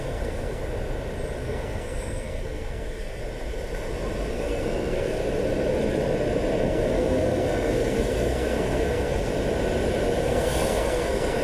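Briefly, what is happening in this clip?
Car driving on city roads: steady road noise from tyres and engine, with no break.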